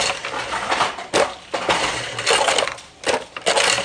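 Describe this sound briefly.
Wooden fly-shuttle handloom being woven at a steady pace.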